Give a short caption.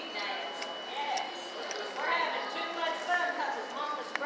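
Background chatter of other diners in a restaurant dining room, quieter than a nearby voice.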